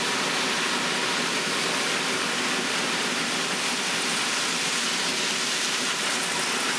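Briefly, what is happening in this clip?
Combine harvester harvesting corn with a tractor and grain cart alongside: the steady running of the combine's engine and threshing machinery.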